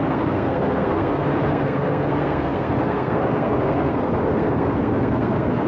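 A warplane's engine at full power as it dives on a strafing run, a dense steady noise with the fast rattle of machine-gun fire through it.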